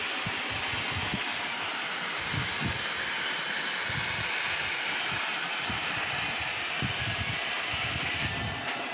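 Steady hiss of the hot-air blower on a HEMTEK ST banner hem welding machine, with irregular low rumbles beneath it.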